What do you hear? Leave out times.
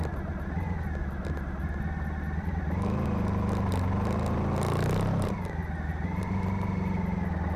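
Engine of the vehicle carrying the camera, driving up a steep narrow road.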